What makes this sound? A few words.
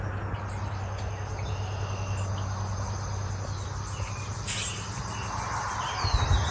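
songbird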